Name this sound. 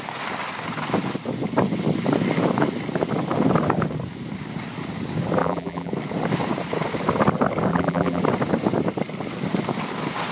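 wind noise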